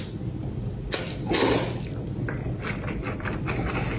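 A person slurping noodles in a few noisy bursts over the first couple of seconds, followed by a run of short, wet mouth and chewing sounds.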